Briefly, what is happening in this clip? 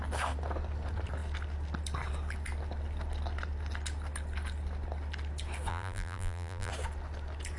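Close-miked eating sounds: biting and chewing grilled lobster meat.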